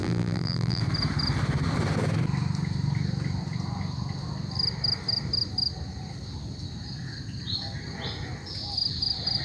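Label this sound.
insects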